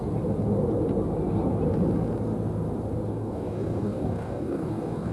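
Steady low outdoor background rumble with no distinct events standing out.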